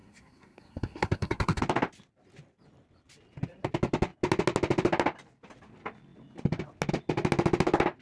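Small hammer tapping rapidly on particle board, driving in small nails, in several quick runs of taps, each lasting up to about a second.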